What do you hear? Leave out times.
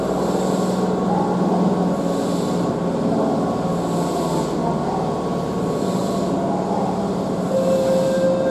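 Keihan 1000 series electric train standing at the platform with its equipment running, a steady hum.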